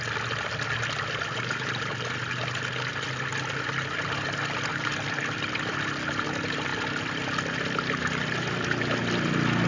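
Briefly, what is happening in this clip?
Water pouring steadily from a spout into a shallow pool, with a constant splashing trickle.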